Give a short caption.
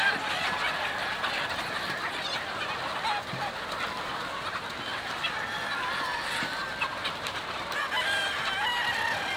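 A huge flock of chickens, hens and roosters, clucking and calling over one another in a dense, steady din, with a few longer calls standing out now and then.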